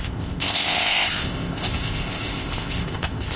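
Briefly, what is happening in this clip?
Hands squeezing and breaking powder-coated gym chalk blocks.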